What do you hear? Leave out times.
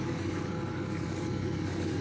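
Farm tractor's diesel engine running steadily, its pitch wavering slightly.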